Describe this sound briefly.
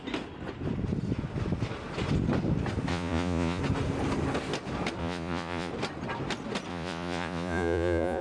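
SAR T Class steam locomotive and its wooden carriages rolling past over a timber trestle bridge, the wheels making a dense, fast clatter of clicks over the rail joints.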